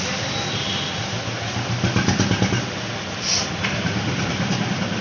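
Cloth rag rubbing and rustling over an oily breaker-hammer piston, in quick irregular strokes loudest about two seconds in. A steady low mechanical rumble runs underneath.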